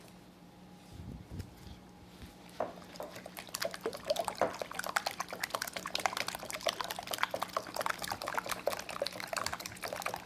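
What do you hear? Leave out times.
Silicone spatula beating a wet batter of eggs, honey and softened butter in a glass bowl.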